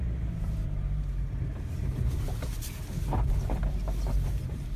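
Steady low engine hum and road rumble of a vehicle driving along, with a few knocks and a louder thump about three and a half seconds in.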